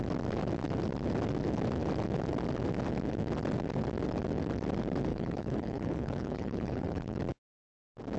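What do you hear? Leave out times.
Steady rushing road and wind noise of a car being driven, heard from inside.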